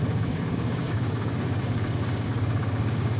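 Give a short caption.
Motorized rice thresher running steadily, its small engine droning evenly while bundles of rice stalks are fed into the spinning threshing drum.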